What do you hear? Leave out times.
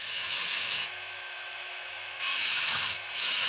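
Handheld rotary mini grinder cutting notches into the steel edge of a plane blade: the motor spins up and runs steadily, with a series of short, louder grinding bursts as the bit bites into the steel.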